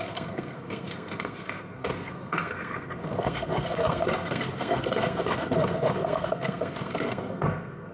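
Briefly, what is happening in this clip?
Wire whisk beating cake batter in a mixing bowl as flour is worked in: a fast, continuous run of scraping and clattering strokes that stops briefly a few times.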